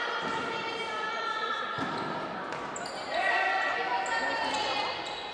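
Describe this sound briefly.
Handball game in a large, echoing sports hall: voices shouting and calling out over the handball bouncing on the wooden floor.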